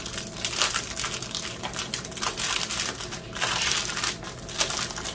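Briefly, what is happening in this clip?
Small plastic bags of loose rhinestone drills crinkling and rustling irregularly as a strip of them is handled and turned over.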